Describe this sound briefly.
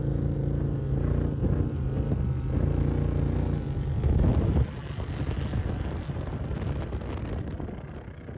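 Vehicle engine running loud and steady with a deep note, its revs shifting now and then.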